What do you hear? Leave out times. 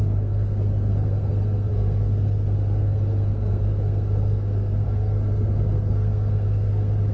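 Navion light aircraft's piston engine idling steadily with a strong low hum, heard from the cockpit, its propeller turning slowly.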